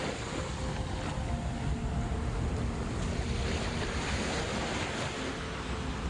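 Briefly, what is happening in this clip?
Wind buffeting the microphone in a steady low rumble, over the wash of surf on a beach.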